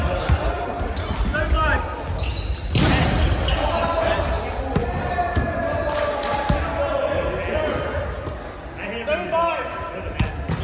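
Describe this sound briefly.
Indoor volleyball being played in a large, echoing gymnasium: several sharp thumps of the ball being struck by players' hands and forearms, over players' shouts and chatter.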